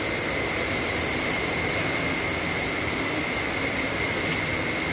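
Steady machine drone with a constant high-pitched whine running through it.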